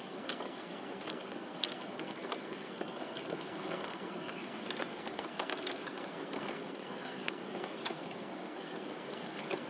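Light, irregular metallic clicks and taps from a diesel fuel pressure regulator and its screws being handled and set in place by hand on the engine, over a steady hiss.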